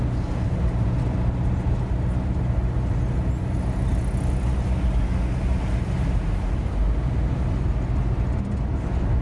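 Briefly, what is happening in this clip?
Steady engine and tyre-on-road drone heard inside a moving car's cabin, with a constant low hum.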